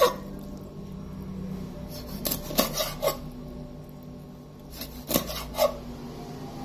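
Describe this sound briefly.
Knife cutting skinned baam (Indian eel) into chunks on a plastic cutting board: sharp knocks of the blade striking the board come in small clusters, with rubbing and sawing of the knife through the flesh between them.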